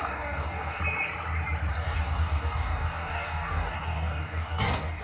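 Diesel engines of a tipping dump truck and nearby bulldozers running with a steady low rumble. Near the end there is a brief, loud burst of noise.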